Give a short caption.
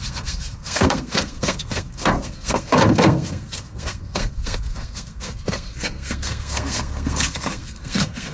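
Irregular knocks, clicks and rubbing of objects being handled, in clusters, with a few louder knocks.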